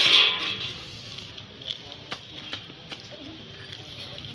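A brief loud call right at the start, then tomatoes being picked from a heap and set into a plastic basket, making scattered light knocks every half second or so.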